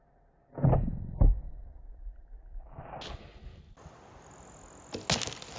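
A Monarq Korean traditional bow being shot at targets: two heavy thumps about half a second in, half a second apart, and a single sharp crack near the end. These are bowstring releases and arrows striking targets.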